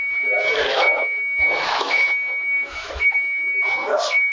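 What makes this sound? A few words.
reversing alarm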